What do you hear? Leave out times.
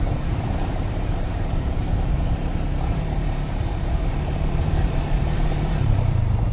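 Motorcycle engine running while riding, with low wind rumble on the handlebar-mounted microphone. In the latter part a whine rises and falls as the engine speed changes.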